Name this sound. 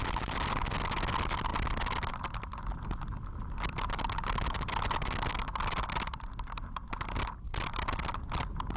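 vehicle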